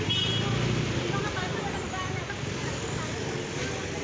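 Road traffic passing close by, a vehicle rumble strongest in the first second, with one short, sharp, high-pitched beep about a third of a second in.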